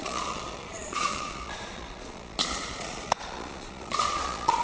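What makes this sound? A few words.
pickleball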